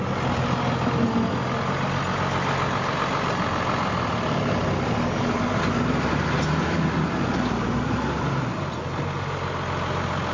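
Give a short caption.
New Holland TM150 tractor's diesel engine running steadily while it pushes snow with a front-mounted plough, heard from inside the cab.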